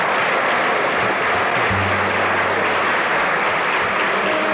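Audience applause: steady, dense clapping from a large crowd.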